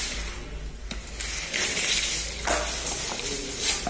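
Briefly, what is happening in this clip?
A plastic ostomy pouch is handled and pressed onto its baseplate ring by gloved hands.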